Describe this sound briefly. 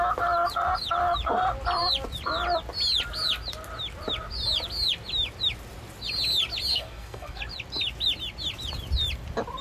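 A flock of chickens calling while they feed.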